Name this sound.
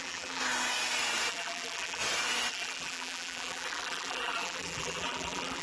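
hand mixer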